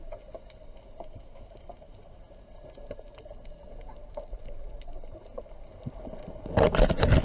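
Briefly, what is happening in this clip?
Underwater ambience heard underwater: a low steady hum with scattered faint clicks.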